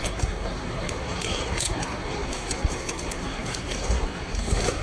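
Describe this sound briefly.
Scattered small clicks and taps from hands handling a manual 35 mm film SLR while loading a new roll of film, over a low steady rumble.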